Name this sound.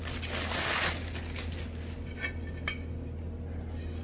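plastic wrap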